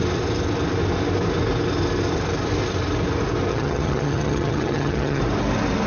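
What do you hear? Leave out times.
Several jackhammers pounding the concrete of an elevated parking structure under repair, a loud, dense rattle that never lets up.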